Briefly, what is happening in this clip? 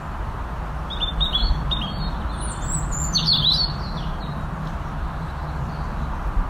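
Robin calling: three short phrases of high, thin, quick notes.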